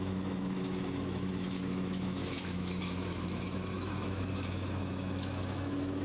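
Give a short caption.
Riding lawn mower engine running steadily under load while mowing grass, a continuous low engine hum that swells and eases a little as the mower passes and turns.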